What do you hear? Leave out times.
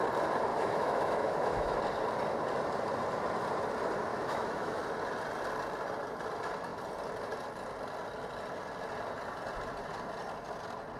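A vehicle passing.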